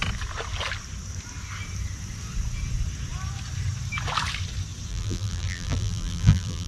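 Water splashing as a hooked bass is fought to the surface beside a bass boat and lifted out, a few sharp splashes with the strongest about four seconds in, then a single thump near the end. A low wind rumble on the microphone runs underneath.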